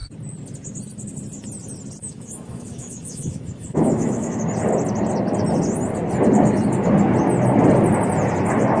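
Small birds chirping and twittering in quick short calls, with a louder steady background noise setting in about halfway through.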